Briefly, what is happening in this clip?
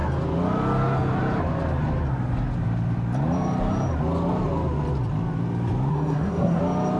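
Kubota R430 wheel loader's diesel engine running under load.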